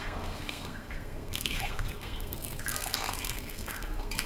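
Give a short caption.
Water poured from a cup into a pan of chilli-fried chicken, splashing and dripping as it loosens the masala into a gravy, while a wooden spatula stirs through it.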